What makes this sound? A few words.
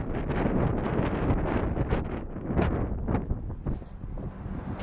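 wind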